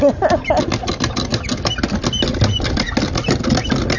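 Hand water pumps being worked up and down, their handles and mechanisms clicking and clanking in a fast, irregular clatter.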